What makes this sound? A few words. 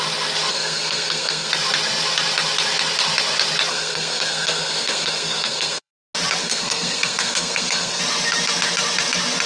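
mallet and chisel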